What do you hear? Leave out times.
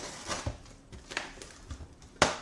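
Cardboard shipping box being opened by hand: irregular sharp knocks and clicks of the cardboard being handled, with scraping at the packing tape along the top seam.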